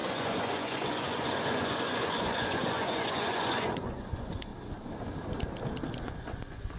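Merlin Beck SM32 16mm-scale live steam locomotive running past with steam hiss and the mechanical rattle of its motion and wagons on the track. The hiss drops away about three and a half seconds in, leaving fainter clicking of wheels on rail.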